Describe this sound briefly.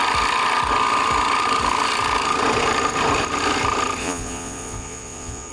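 Drill press running with its bit cutting into a model engine's cylinder head, drilling out a stripped glow plug hole.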